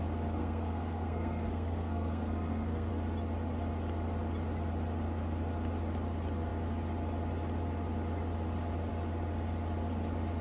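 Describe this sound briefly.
Farm tractor engine running steadily with a strong low hum, heard close to the hood and exhaust stack as the tractor drives across the field pulling the planter.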